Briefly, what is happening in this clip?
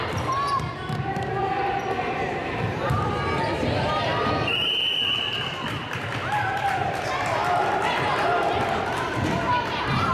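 Basketball bouncing on a hardwood gym floor during a youth game, amid continuous shouting and chatter from players and spectators in a large hall.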